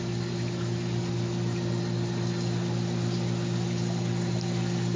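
Pan World 250PX pressure pump running with a steady electric hum, and water pouring and splashing into the aquarium sump with an even hiss.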